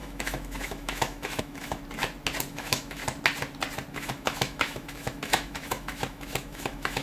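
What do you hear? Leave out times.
A tarot deck being shuffled by hand: a long, continuous run of quick papery card clicks.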